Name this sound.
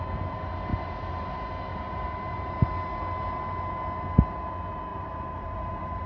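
street sweeper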